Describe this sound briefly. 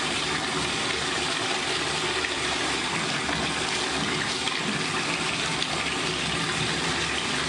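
Bathtub spout running to refill a tub.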